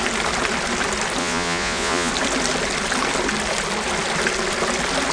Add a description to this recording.
Groelstbeek river near the big stone. SD-702, Me-64, random position.